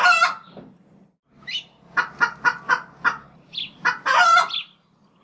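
A chicken clucking and squawking: a few loud calls, then a run of short clucks about three a second and a longer squawk, falling silent about four and a half seconds in. An acoustic guitar comes in near the end.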